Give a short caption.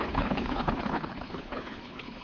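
Downhill mountain bike rolling fast over a dirt and gravel trail.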